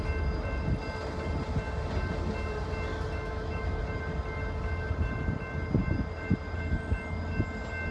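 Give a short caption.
Freight train of boxcars and covered hoppers rolling past over a road crossing.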